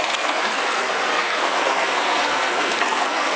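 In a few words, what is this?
river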